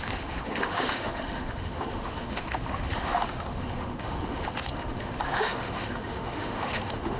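Water lapping and splashing against the hull of a moving kayak, with a few small, sharper splashes now and then.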